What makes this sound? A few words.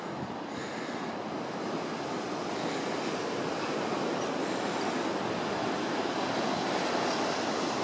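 ocean surf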